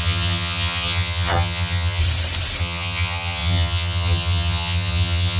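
Sweet potato sticks deep-frying in hot oil in a frying pan: a steady sizzle, with a sharp tap about one and a half seconds in.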